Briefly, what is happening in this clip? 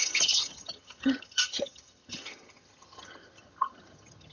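Water dripping and splashing into a glass bowl of water as soaked gelatin leaves are squeezed out by hand.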